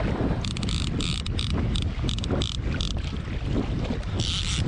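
Wind buffeting the microphone of a jetski running over choppy sea, with water rushing and splashing against the hull. Bursts of hissing spray come between about half a second and three seconds in, and again near the end.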